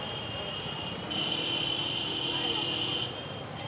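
Busy market ambience of background chatter and general crowd noise, with a steady high-pitched tone that grows louder for about two seconds in the middle.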